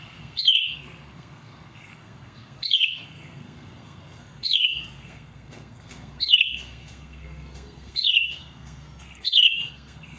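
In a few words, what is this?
bulbul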